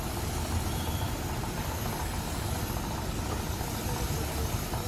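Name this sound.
spray gun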